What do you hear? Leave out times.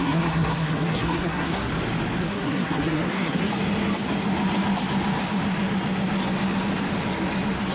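Diesel railcar's engine running steadily: a low, even hum under a constant wash of noise.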